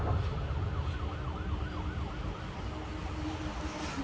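Low city-traffic rumble fading slowly, with a faint wavering siren-like tone above it; the tone slides lower near the end.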